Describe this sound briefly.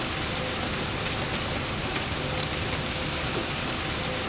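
Steady noise of construction-and-demolition waste recycling plant machinery: conveyors running and crushed aggregate pouring onto a stockpile in a continuous hiss, with a faint steady hum.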